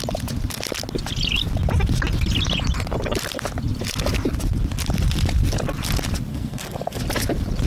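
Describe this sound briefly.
Small hammer tapping wooden shiitake spawn dowels into drilled holes in a log: irregular, uneven knocks, over a low steady rumble.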